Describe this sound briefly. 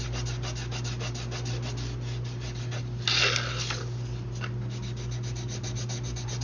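Colored pencil scratching rapidly back and forth on paper as a large area is shaded in.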